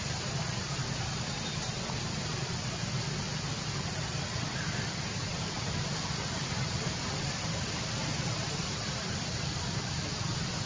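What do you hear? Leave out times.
Steady high-pitched drone of insects in tropical woodland over a low steady hum, with a few brief high whistle-like tones.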